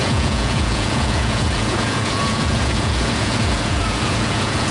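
Steady low rumble of engines from street traffic.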